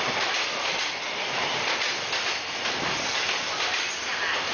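Container flatcars of a freight train rolling past close by: a loud, steady rumble of wheels on rail, with the wheels clicking over the rail joints.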